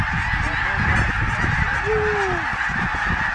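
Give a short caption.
A huge mixed flock of snow geese and Canada geese honking overhead, a dense, unbroken chorus of many birds.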